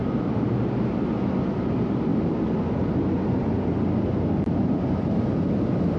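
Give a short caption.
Steady rushing and rumbling noise on the open deck of a moving ferry: wind on the microphone mixed with the ship's engine and ventilation noise.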